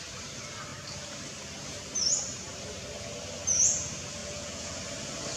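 Steady outdoor background rumble and hiss, with two short high chirps about a second and a half apart near the middle.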